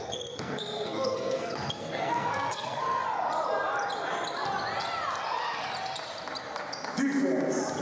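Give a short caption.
Basketball game sound in a large gym: a ball bouncing on hardwood and echoing voices of players and spectators.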